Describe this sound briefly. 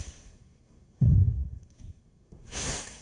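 One-arm kettlebell jerks.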